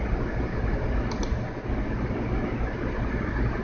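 Computer mouse clicked twice in quick succession about one and a half seconds in, over a steady low background hum.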